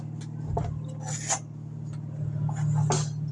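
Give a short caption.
Long wooden boards being handled: scattered knocks and scrapes of wood as the boards are lifted, tipped and set down. Under it runs a steady low machine hum.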